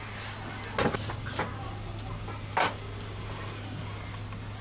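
Two sharp knocks a little under two seconds apart, with a lighter one between, as a sewing machine base box is tilted and handled, over a steady low hum.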